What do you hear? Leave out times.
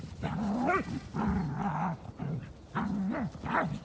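Several dogs growling and grumbling in short bouts as they play-fight.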